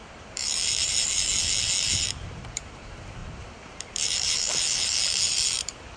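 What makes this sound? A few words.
fishing reel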